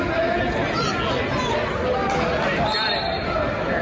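Overlapping voices of spectators and coaches talking and calling out, echoing in a large gym. A couple of brief knocks come about two to three seconds in.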